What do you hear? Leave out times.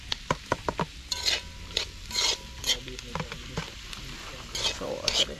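Metal spoon stirring and scraping in a cooking pot, with repeated clinks and a few short metallic rings, over the sizzle of food frying.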